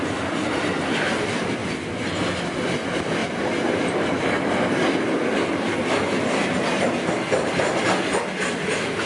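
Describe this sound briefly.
Freight wagons of a steel train rolling past at close range: steady wheel-on-rail noise with the clickety-clack of wheels over rail joints.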